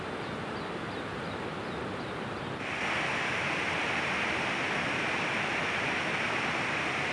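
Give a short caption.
Steady rushing wash of a fast-flowing, muddy river.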